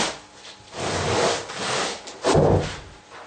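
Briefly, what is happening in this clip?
Wide rough-milled wooden boards being carried in and laid down on a plank floor: scraping and knocking of wood on wood, with several heavy thuds.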